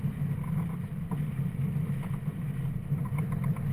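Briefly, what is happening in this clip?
Airflow buffeting the microphone of a camera mounted on a hang glider in flight: a steady low rumble that swells and eases, with a few faint ticks.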